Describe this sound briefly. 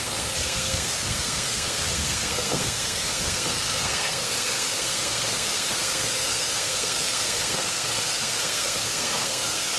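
Steam hissing steadily from a narrow-gauge steam locomotive.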